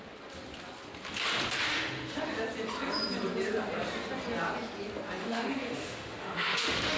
Südviertel, Essen, Deutschland - essen, museum folkwang, entry, double door
Im Eingangsbereich des Museums Folkwang. Der Klang zweier großer Doppeltüren aus Glas und Metall beim Öffnen und Schliessen durch die Besucher.
At the entry of the museum Folkwang. The sound of two double doors out of glas and metal. The sound of the opening and closing by the museum visitors.
Projekt - Stadtklang//: Hörorte - topographic field recordings and social ambiences
Essen, Germany, April 2014